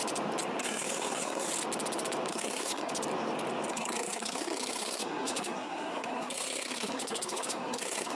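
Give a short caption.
Nail sanding block buffing dip-powder fingernails with quick, short back-and-forth strokes in clusters with brief pauses, smoothing the rough surface left by filing.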